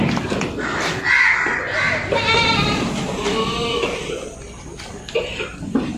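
Goat bleating: two wavering calls near the middle, the first the stronger.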